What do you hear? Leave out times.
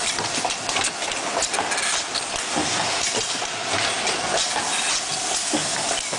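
Toy ring cap filling machine running.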